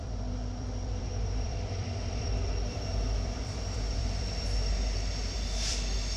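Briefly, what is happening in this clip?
Union Pacific freight train passing close by: the diesel locomotives' low rumble.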